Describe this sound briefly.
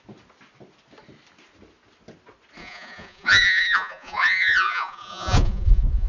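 Soft, regular footsteps of children walking on a carpeted hallway floor.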